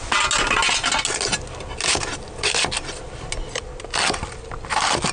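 Cleaver slicing long green chili peppers on a wooden cutting board: a series of uneven chopping strokes, several close together in the first second and a half, then single strokes every second or so.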